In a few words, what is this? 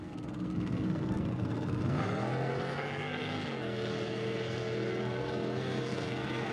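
truck engine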